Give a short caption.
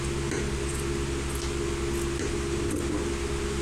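Steady hum of an electric fan, with scattered clicks and knocks of scissors and fabric being handled on a wooden table.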